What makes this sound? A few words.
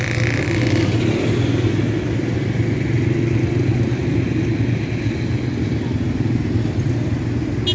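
motorcycle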